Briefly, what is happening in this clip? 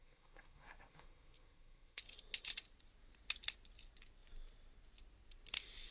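Handling noise from a plastic Plarail toy train turned over in the hands: small plastic clicks and taps.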